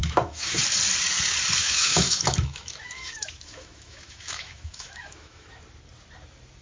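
Bathroom sink tap running for about two seconds, water splashing into the basin, with a knock as it is turned on and another as it is shut off.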